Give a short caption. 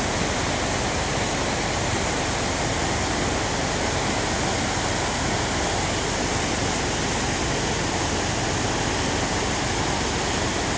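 The East Fork of the San Gabriel River running high, its whitewater rushing steadily over rocks.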